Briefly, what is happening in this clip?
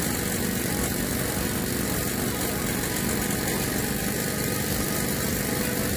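Diesel engine of a Komatsu long-reach excavator running steadily, a constant loud drone without breaks or impacts.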